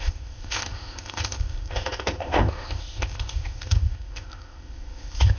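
Trading cards being handled and set down on a table: light, irregular clicks and taps, over a faint steady low hum.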